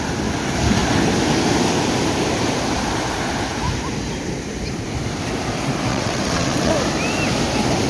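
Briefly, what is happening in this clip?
Waves washing onto a sandy beach.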